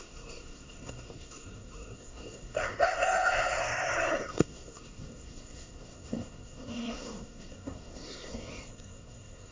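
A rooster crows once, about two and a half seconds in, the loudest sound here, its call held and falling away at the end, followed by a single sharp click. A goat gives a short wavering bleat a few seconds later.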